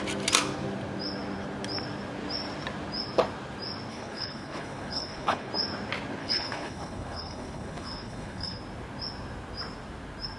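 A short high chirp repeated about twice a second, with a few scattered clicks, fading out to silence near the end.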